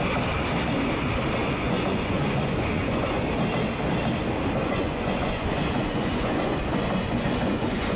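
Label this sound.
freight train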